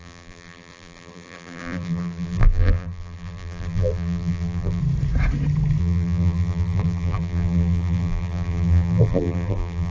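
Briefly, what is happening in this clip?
Sound recorded underwater by a camera.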